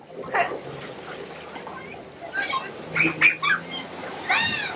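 Children squealing and shrieking in the pool several times, the loudest about four and a half seconds in. Under them is the steady low hum of a jet ski running in the pool, its jet churning the water.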